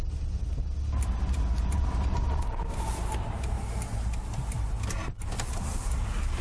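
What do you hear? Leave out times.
Toyota AE86 Corolla driving at steady speed on an expressway: a constant low engine and road rumble.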